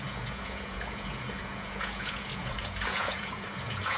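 Water splashing in a shallow, half-drained fish pond as hands grab among thrashing tilapia, over a steady run of water. There are two louder splashes, about two and a half seconds in and again about three and a half seconds in.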